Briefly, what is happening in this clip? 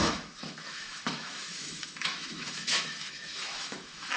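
Stable handling noises as a horse is haltered: rustling and light knocks.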